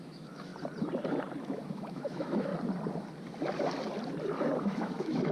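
Water lapping and gurgling against the hull of a small fishing boat, uneven and ongoing, with a brief louder rising sound near the end.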